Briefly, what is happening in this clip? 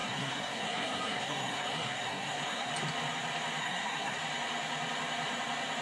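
Metal lathe running steadily while cutting a thread: an even whirring noise with a constant whine of several tones from its motor and gears.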